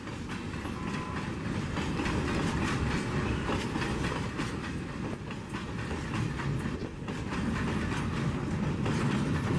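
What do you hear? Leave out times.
Empty steel hopper wagons of a freight train passing close by at speed: a steady rumble with wheels clicking over the rail joints.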